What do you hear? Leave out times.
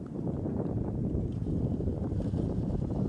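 Wind buffeting the microphone.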